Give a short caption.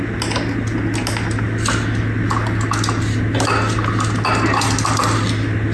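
Small irregular clicks, taps and light clatter of a screwdriver and screws working against the plastic chassis of an iRobot Roomba 960 being taken apart.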